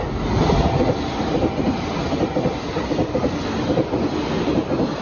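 JR Kyushu 885 series electric express train passing through the station at speed, its wheels rumbling and clattering over the track. The noise stops abruptly at the end.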